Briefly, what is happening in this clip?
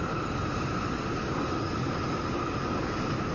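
Sendai Subway Tozai Line 2000 series linear-motor metro train running through a tunnel, heard from the driver's cab: a steady rumble of running noise with a high whine that slowly falls in pitch.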